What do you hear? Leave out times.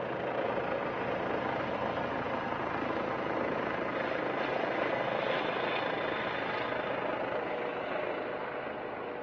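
Police helicopter flying past, its engine and rotor noise steady.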